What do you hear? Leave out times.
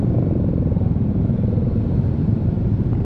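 Steady engine and road noise while riding a Yamaha XMAX scooter at low speed among a crowd of motorcycles, heavy in the low end as wind rumbles on the camera microphone.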